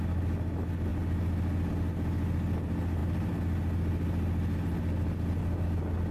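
A passenger boat's engine running steadily under way: a loud, even low drone, with the rush of wake and wind over it.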